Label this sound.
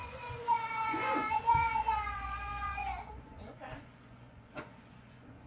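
toddler crying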